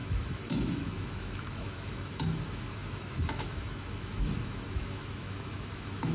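Metal ladle knocking against the side of a pan of chicken curry while stirring and scooping, a handful of sharp clinks at irregular intervals, the loudest about half a second in.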